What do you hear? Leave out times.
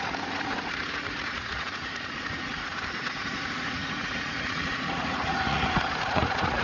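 Snowmobile engine running steadily under way, heard from the rider's seat, with the hum of the engine's tone holding level throughout over a hiss of track and snow noise.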